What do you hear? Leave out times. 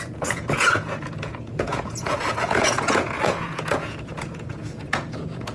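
Handling noise from a boxed set of small nail polish bottles in a plastic tray: packaging rubbing and bottles clicking as the box is picked up and moved.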